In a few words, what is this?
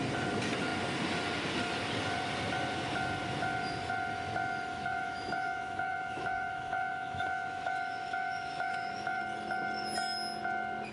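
level crossing bell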